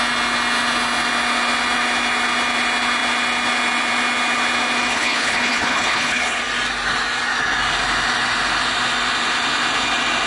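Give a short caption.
Heat gun running steadily, its fan blowing hot air with a steady hum, to shrink heat-shrink tubing over crimped battery-cable lugs.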